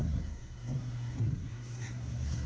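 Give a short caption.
Steady low drone of the work heaters and fan running in the bus. Over it come a few knocks and rustles of plastic sheeting as people shift and step on the vapor barrier over the metal floor.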